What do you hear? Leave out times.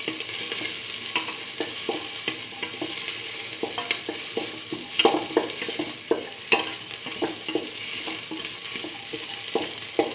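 Shallot pieces sizzling in hot oil in a stainless steel pan, being stirred, with a utensil repeatedly scraping and clicking against the metal.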